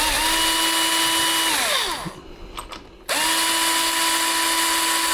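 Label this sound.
cordless drill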